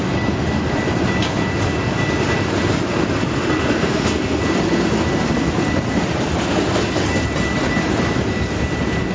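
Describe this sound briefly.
Intermodal freight train of truck trailers on flatcars rolling past at speed: a steady, loud rumble of wheels on rail with clickety-clack from the rail joints. A thin, steady high-pitched tone runs over it.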